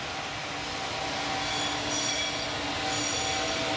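JR Freight EF210 electric locomotive hauling a container freight train past at close range: a loud steady rumble of wheels on rail with a steady hum under it. A high-pitched squeal from the wheels comes in twice, starting about a second in and again about three seconds in.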